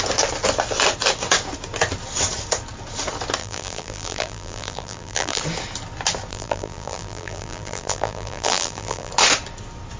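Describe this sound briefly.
A toy's plastic-and-cardboard packaging being handled and opened by hand.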